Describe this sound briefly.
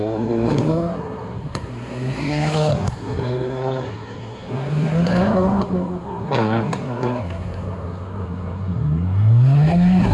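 Hot hatches accelerating hard away one after another, each engine revving up through the gears with its pitch rising, breaking at each shift and climbing again. Sharp exhaust cracks mark several of the shifts.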